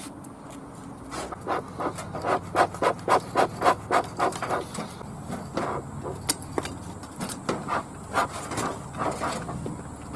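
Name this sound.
bee smoker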